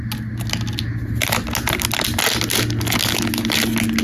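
Plastic blind bag being torn open and crinkled by hand: a flurry of sharp crackles starting about one and a half seconds in and lasting about two seconds, over a faint steady hum.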